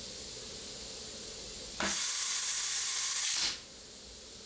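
Shop compressed air hissing from a rubber-tipped blow gun held to the direct clutch feed hole of a Ford C6 transmission pump. One blast of about a second and a half starts about one and a half seconds in, applying the direct clutch piston so its clearance can be read on a dial indicator. A low steady hum comes before it.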